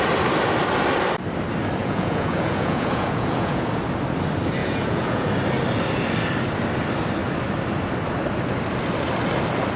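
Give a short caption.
Wind buffeting the microphone over open water and waves.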